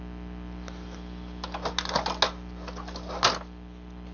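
A paper picture being trimmed and handled: a quick run of crisp clicks and rustles about halfway through, then one louder crackle, over a steady low mains hum.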